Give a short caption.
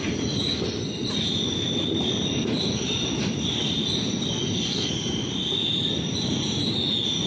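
Passenger train running, heard from aboard: a steady rumble with wheels clicking over rail joints.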